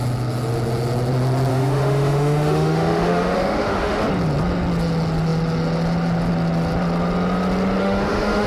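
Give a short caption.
Racing motorcycle engine heard from onboard at speed over a steady rush of wind, its pitch climbing and falling as the rider opens and closes the throttle through the corners.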